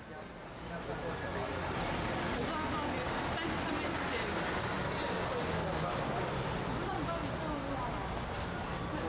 Ln., Tonghua St., 大安區 - Around the corner
in a small alley, Just after the temple festival, traffic sound
Zoom H4n + Rode NT4
Taipei City, Taiwan, 13 February